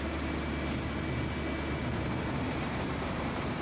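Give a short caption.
RR5 car baler at work: its hydraulic drive runs with a steady low drone while the press compacts scrap metal in the box.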